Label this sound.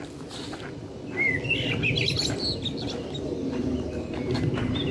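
bird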